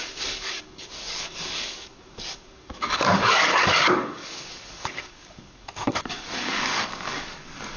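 Hands rubbing and shaping floured bread dough on a wooden board, a soft rubbing. About two and a half seconds in, a metal bench scraper scrapes loudly across the board for about a second, then softer rustling follows.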